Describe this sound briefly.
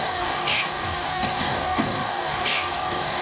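Warner & Swasey No. 3 ram-type turret lathe running with a steady hum while its hex turret is indexed by hand through its positions. Each stroke of the ram brings a clunk as the turret locks into place.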